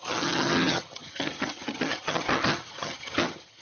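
A box cutter slits the packing tape along a cardboard box, a long loud scraping rip in the first second. Then comes a run of short scrapes and crinkles as the tape and cardboard flaps are worked open.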